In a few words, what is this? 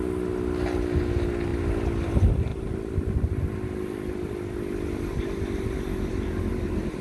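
tornado siren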